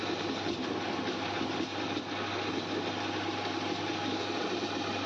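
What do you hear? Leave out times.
Electric flour mill (chakki) running steadily while grinding spice into powder: a constant low motor hum under a dense grinding noise.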